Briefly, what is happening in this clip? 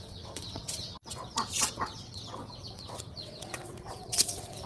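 Chickens clucking over many quick, high, falling chirps, with a few sharp knocks.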